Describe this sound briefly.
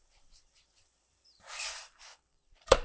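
Food being handled and cut on a wooden cutting board: short bursts of crisp crunching and tearing with a few sharp taps.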